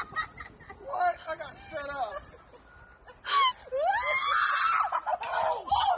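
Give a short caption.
Excited voices shouting and laughing.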